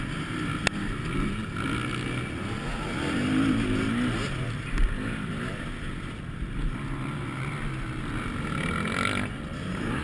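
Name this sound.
dirt bike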